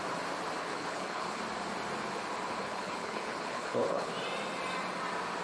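Steady, even hiss of background noise, with one short high-pitched squeak about three and a half seconds in.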